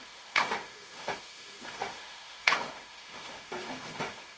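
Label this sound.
spatula stirring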